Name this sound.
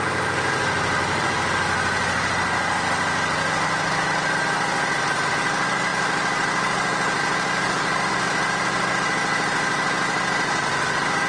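motorcycle engine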